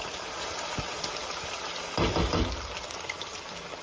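Oil sizzling steadily in a pot of browned onions and frying crushed cumin as a thick vegetable mash goes into it. About two seconds in, a short cluster of loud knocks and scrapes as the mash is scraped from a plastic tub with a wooden spatula.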